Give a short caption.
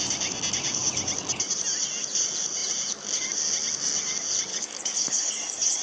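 A dense, continuous chorus of peeping from a large flock of young broiler chicks, many short high falling peeps overlapping.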